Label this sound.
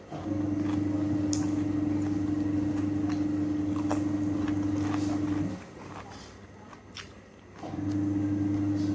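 hum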